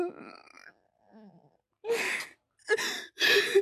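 A woman sobbing: a wavering, drawn-out cry trails off at the start, then faint breathy catches of breath, then two loud sobs in the second half.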